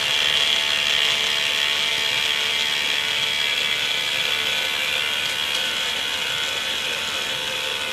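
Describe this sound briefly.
K'NEX ball-machine lift running: its motor whirs steadily while the plastic gear train turns and meshes, giving a fast ratcheting texture.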